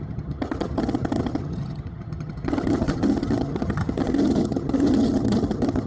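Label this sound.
fireworks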